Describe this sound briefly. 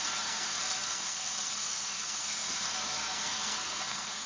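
Compressed air hissing steadily from a blow gun pushed into a truck's heater hose, blowing out the heater core and forcing old coolant and crud out into a bucket.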